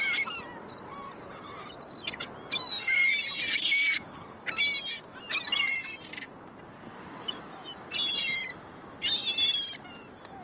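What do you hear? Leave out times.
A flock of gulls calling.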